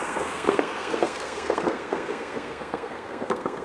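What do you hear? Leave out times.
Fireworks going off across a city: irregular pops and bangs over a steady noisy hiss.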